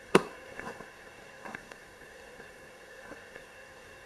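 Bellini multi-cooker's rotary time dial being turned, giving one sharp click about a third of a second in and a scatter of faint ticks after it.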